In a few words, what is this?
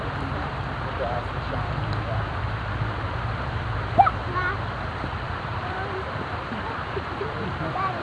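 children's voices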